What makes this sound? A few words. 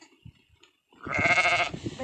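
sheep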